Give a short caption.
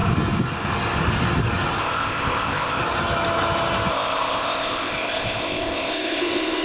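Twin electric ducted fans of a homemade RC jet boat running at speed: a loud whine over a rushing noise.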